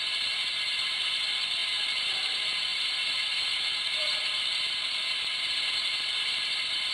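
Vibratory bowl feeder running with a load of screws: a steady, fairly high-pitched metallic rattle as the screws vibrate around the bowl and line up along the track to the outlet rail.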